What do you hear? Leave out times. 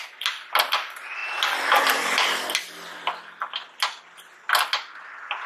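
Hand tools working on a tailgate gas strut's upper mount. A flat screwdriver prying at the strut's ball-socket end fitting makes many sharp metallic clicks and taps, some in quick runs. Several stretches of a steady rushing noise come between them.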